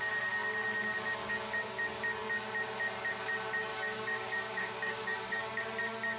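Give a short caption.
A drone's remote controller sounding a high warning tone.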